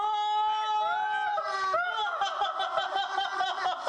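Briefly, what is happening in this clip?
One high-pitched voice laughing: quick giggles.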